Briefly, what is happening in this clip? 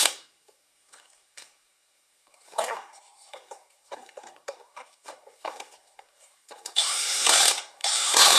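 Power drill driving in the screws that hold the engine's cooling shroud and grille, in short whining bursts.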